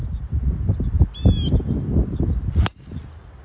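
A golf club strikes the ball on a tee shot with one sharp crack about three seconds in. Before it, a bird calls twice, about two seconds apart, over a steady low wind rumble.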